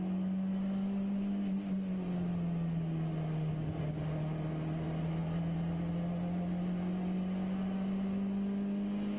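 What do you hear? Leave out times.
Race car engine running hard, heard from inside the stripped-out cabin.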